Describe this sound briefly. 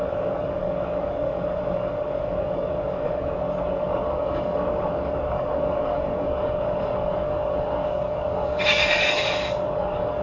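Vertical milling machine running steadily with a constant hum, set up for reaming an LS3 block's lifter bores.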